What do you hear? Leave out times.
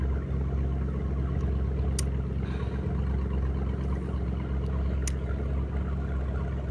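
Steady low drone of a boat engine running.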